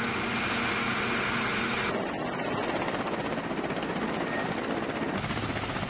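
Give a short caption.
Military attack helicopters running: steady turbine and rotor noise. The sound changes character abruptly several times as different helicopter shots follow one another.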